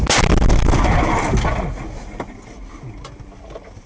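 A car collision: a sudden loud impact about a third of a second in, with crunching and rattling that dies away over the next second and a half.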